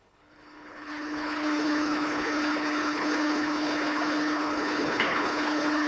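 Vacuum cleaner running steadily, its hose drawn over a mosaic panel during restoration to lift loose grit from the stones. It fades in about a second in and holds a steady hum under a hiss, with a brief rattle near the end.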